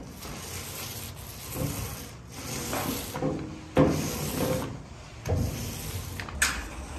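Small paint roller rolling wet paint over the stove's metal back guard: repeated rubbing strokes, with a sharp knock about three and a half seconds in.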